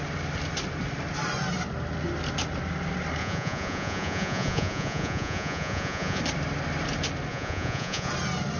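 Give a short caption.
Bells 4000 firewood processor running under load: a steady engine and hydraulic drone, broken by frequent sharp cracks and knocks as ash logs are split on the 8-way wedge and the splits clatter down.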